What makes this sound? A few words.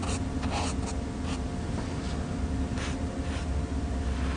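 paintbrush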